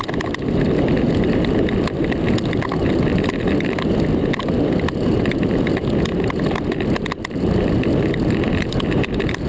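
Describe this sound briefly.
Iceboat sailing fast over clear lake ice: a loud, steady low rumble of the steel runners on the ice, mixed with wind on the microphone.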